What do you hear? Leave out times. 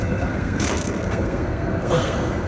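Steady low mechanical rumble, with a few sharp clicks as a rubber pressure-switch hose is worked off its fitting.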